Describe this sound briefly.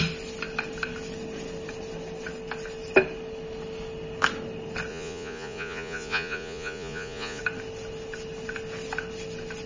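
Hands and a wooden rolling pin working roti dough on a countertop: faint rubbing and soft ticks, with a few sharper knocks, over a steady hum.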